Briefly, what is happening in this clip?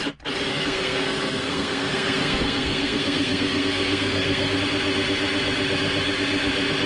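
Cordless drill boring a hole through wood with a long bit: a few short blips of the trigger.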